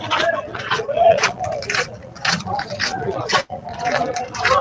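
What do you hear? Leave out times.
Indistinct voices talking in the background, no words clear.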